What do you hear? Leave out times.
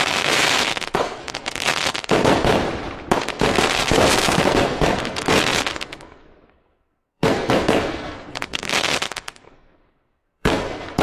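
Fireworks display: dense runs of overlapping shell bursts, bangs and crackle. The sound drops out suddenly to silence several times and restarts just as abruptly.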